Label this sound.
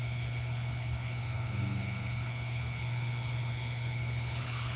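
elevator pump motor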